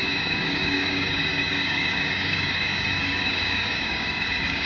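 Hand-held propane torch burning with a steady hiss, heating an aluminum part for brazing.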